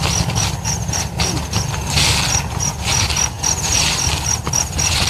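An insect chirping in a high-pitched pulse that repeats about five times a second, pausing briefly around one and a half seconds in, with faint scattered knocks and rustles.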